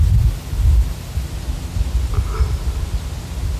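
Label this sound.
wind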